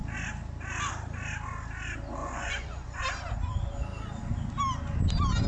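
A flock of gulls calling, a quick run of short, harsh calls overlapping one another. About five seconds in, a loud low buffeting sets in as birds swoop close.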